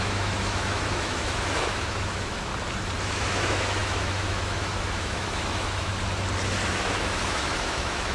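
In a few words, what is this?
sea waves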